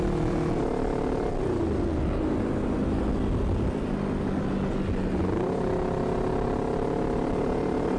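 Motorcycle engine running steadily on the road, over a heavy low rumble of wind and road noise. The engine's pitch dips and comes back up twice, about 1.5 and 5.5 seconds in.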